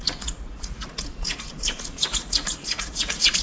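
Losi 22S drag car's plastic oil-filled shocks being pumped up and down by hand, giving a quick run of faint squishy ticks. It is the sound of air in shocks that came low on oil and need topping up and bleeding, as the owner judges.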